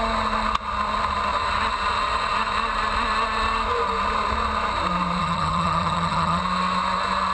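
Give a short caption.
Onboard sound of a KZ-2 shifter kart's 125cc two-stroke engine at racing speed, its pitch rising and falling as the driver accelerates, brakes and shifts through the corners.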